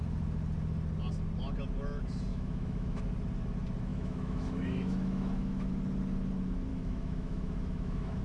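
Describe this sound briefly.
Cammed 5.3-litre LS V8 with a BTR Stage 4 truck cam, heard from inside the cab while accelerating and driving.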